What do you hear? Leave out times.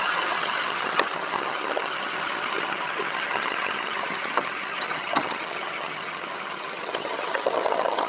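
Water rushing and splashing along a kayak's hull as it moves, with a few small knocks.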